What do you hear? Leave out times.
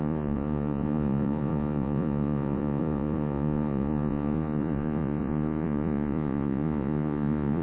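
Steady cabin noise of an airliner in cruise flight, a constant low rumble of engines and airflow heard inside the cabin, with faint steady tones above it.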